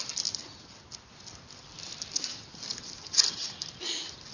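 Dogs' claws clicking and scraping on concrete as several dogs jostle and play, a quick patter of small ticks with a sharper scrape about three and a half seconds in.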